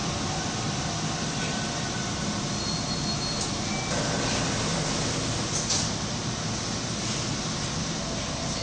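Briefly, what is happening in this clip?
Toronto subway train running, heard from inside the car as it leaves a station platform and enters the tunnel: steady low running noise of wheels on rail, with a few brief faint whining tones and a couple of faint clicks.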